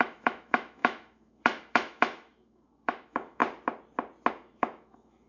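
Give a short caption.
Chef's knife slicing baby bella mushrooms thin on a cutting board.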